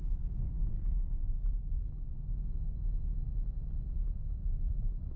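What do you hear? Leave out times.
Car driving at road speed, heard from inside the cabin: a steady low rumble of tyres and engine.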